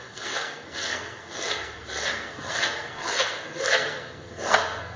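A notched texturing comb rubbing through wet wall paint in repeated arc-shaped sweeps. There are about nine swishing strokes, a little under two a second.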